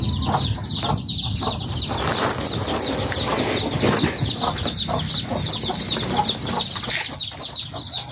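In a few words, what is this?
chicks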